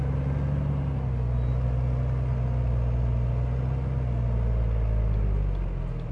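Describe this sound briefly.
Scania 124C dump truck's diesel engine pulling the loaded truck slowly over soft dirt.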